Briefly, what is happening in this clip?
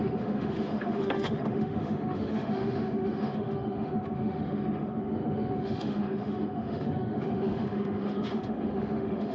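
A small boat's outboard motor running steadily, an even hum at a constant pitch, with a few light knocks on top.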